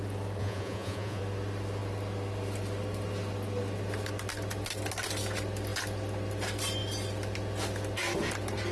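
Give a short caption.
Laptop parts being handled and pulled apart.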